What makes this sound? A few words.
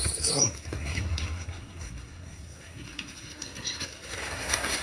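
bird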